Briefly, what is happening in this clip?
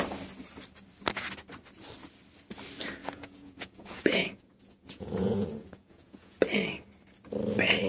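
A small puppy growling and grumbling in several short bouts.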